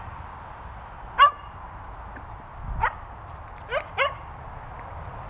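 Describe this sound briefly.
Dog giving short, high barks.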